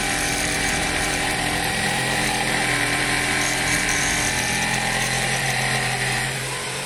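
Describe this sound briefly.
Electric jigsaw cutting the steel roof plate of a narrowboat, trimming the rim of a round flue hole.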